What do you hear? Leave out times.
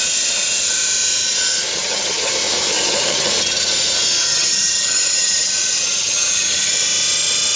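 Belt grinder running as the edge of a steel shovel blade is ground against its abrasive belt to sharpen it: a steady, loud grinding hiss over the machine's hum.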